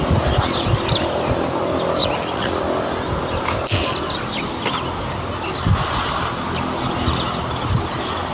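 Small birds chirping over a faint steady outdoor hiss, with a few brief low bumps, the loudest about five and a half seconds in.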